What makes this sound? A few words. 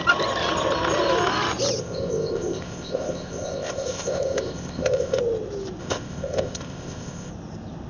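pigeon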